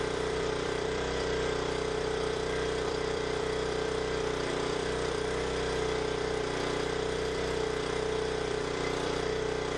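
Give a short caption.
Small 1200-watt portable generator's engine running steadily at a constant pitch under a 1000-watt load of halogen work lights, lugging pretty good.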